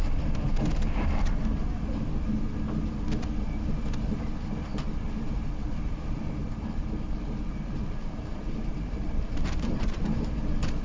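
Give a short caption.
Steady low rumble of an East Coast InterCity 225 express coach running at speed, heard from inside the passenger saloon.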